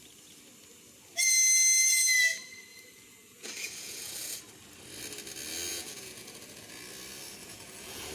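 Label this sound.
electric train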